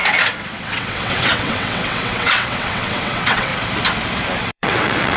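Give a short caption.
Crackling and rustling of plastic protective gear and plastic sheeting over a steady low hum.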